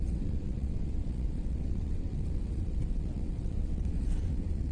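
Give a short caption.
Steady low rumble of jet engines and airflow heard inside an airliner's cabin as it descends on approach to land.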